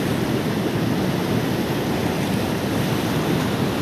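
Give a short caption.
Fast-flowing floodwater of the swollen River Nene rushing steadily, the river running dangerously high after heavy rain.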